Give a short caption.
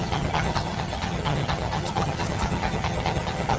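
Fishing boat's engine running steadily with a fast, even beat.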